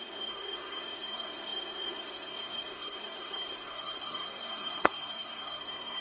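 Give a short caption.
Steady electrical hum made of many steady tones at once.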